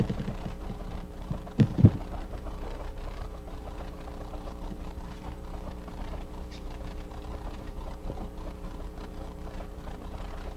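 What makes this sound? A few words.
room tone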